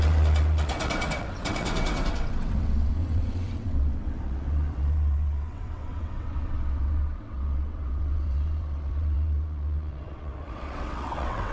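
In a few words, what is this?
wind noise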